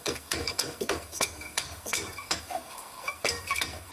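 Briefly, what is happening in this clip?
Bursts of sharp metallic clicks and taps as a Honda Foreman 500 cylinder is rocked back and forth and tapped around in a circle on its studs, working it down over the piston. The new rings have not yet slipped into the bore.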